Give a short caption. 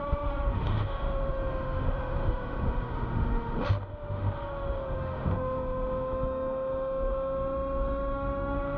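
Ferrari F12's naturally aspirated 6.3-litre V12 through an IPE Innotech exhaust, heard at the tailpipes while driving.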